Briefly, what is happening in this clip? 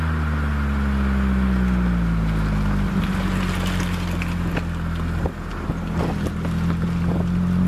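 Toyota Echo's four-cylinder engine heard at the tailpipe through a Scion xA TRD (Borla) axle-back muffler and a 4-2-1 header.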